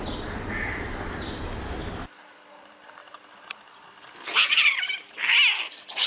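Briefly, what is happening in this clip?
Cats yowling at each other in a fight standoff.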